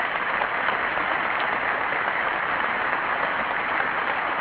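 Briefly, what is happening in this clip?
Audience applauding.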